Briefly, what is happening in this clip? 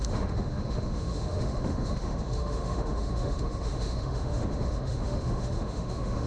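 Loud, steady rush of wind on the microphone with road noise from riding at speed, and a thin steady high tone underneath.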